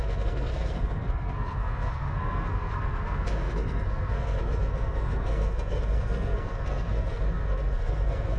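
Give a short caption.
Wind buffeting the microphone of a bicycle-mounted action camera while riding, a steady heavy rumble mixed with tyre and road noise.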